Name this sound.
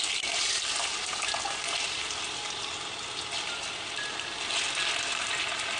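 frying potatoes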